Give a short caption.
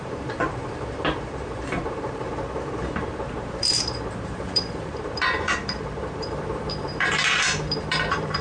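Cast iron wheel center from a 1939 Allis-Chalmers B being set down onto a steel tractor rim and turned by hand to line up the bolt holes.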